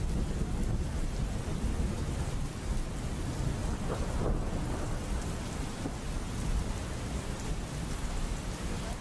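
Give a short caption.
Heavy rain with rolling thunder: a steady, dense hiss of rain.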